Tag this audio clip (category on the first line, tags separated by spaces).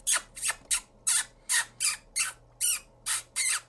Sound effects > Animals
bat Blue-brand Blue-Snowball human imitation monkey mouse rat squeak